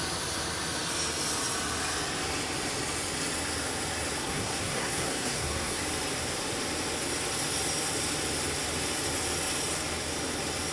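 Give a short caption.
Air ambulance helicopter's turbine engines and rotor running steadily on the ground, a loud continuous whine and rush as it prepares for take-off.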